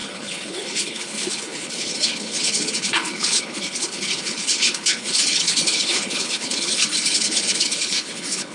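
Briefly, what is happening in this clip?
A hamster scrabbling at the wall of its clear plastic enclosure and rustling through its bedding: an irregular run of light scratches and crackles, with a few sharper clicks.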